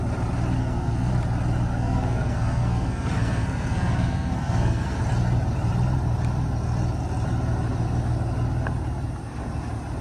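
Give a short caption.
Heavy truck engine running steadily.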